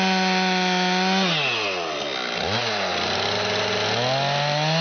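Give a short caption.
Gas chainsaw's two-stroke engine revved up and down several times.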